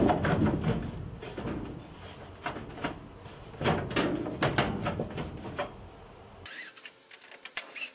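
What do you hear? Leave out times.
Plastic whole-house humidifier housing and its sheet-metal duct collar knocking and scraping against the furnace's metal plenum as it is pushed into place.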